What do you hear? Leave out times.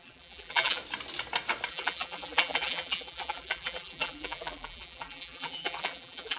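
Green plastic exercise wheel in a pet rodent's cage clicking and rattling in rapid spells as the animal runs in it. There are three busy spells.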